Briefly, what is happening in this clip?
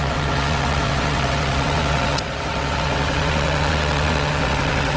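The 3.5-litre V6 of a 2015 Lexus RX 350, heard at the tailpipe, fires up and settles into a steady idle.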